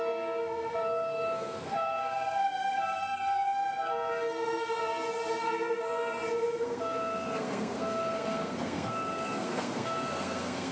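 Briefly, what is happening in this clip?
Train horn sounding long, held multi-note blasts that change pitch a few times, some notes breaking into short repeated toots.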